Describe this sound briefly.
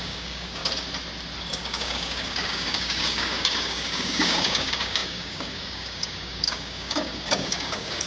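Scattered metallic clicks and clanks of a mechanic working the wheel tie-downs of a race car on a tow truck's flatbed, over a steady low street hum.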